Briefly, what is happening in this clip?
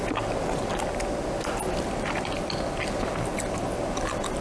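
A woman slurping and chewing river snail rice noodles (luosifen).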